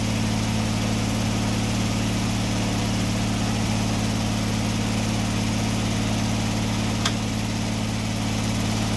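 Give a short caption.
Engine running steadily at a constant speed, with a few faint clicks over it.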